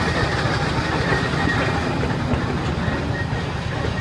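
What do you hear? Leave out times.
Antique steam shovel working.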